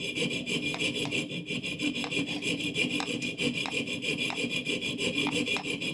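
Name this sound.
piercing saw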